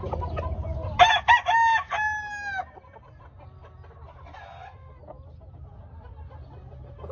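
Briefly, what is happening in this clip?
Gamecocks and hens in a pen, clucking and crowing over one another.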